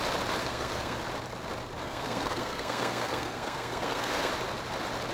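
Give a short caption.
Heavy rain pouring down in a storm, with gusty wind: a continuous rush of noise that swells and eases with the gusts.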